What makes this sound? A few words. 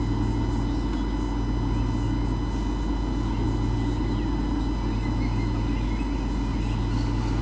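electrical hum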